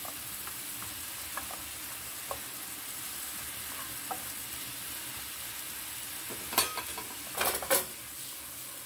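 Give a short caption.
Pork ribs sizzling and bubbling in a non-stick frying pan while being stirred with a wooden spatula, with small scrapes and clicks.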